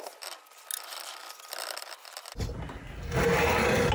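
Steel wool scrubbing rust off the steel slide rails of a sliding mitre saw, a faint scratching rub. About two and a half seconds in, the saw head is run along the freshly cleaned rails, a much louder rolling rumble that ends in a sharp knock.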